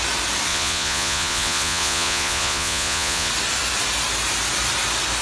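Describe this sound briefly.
Water jets of an automatic motorcycle wash cabinet spraying steadily, a constant hiss of spray, with a low rumble underneath.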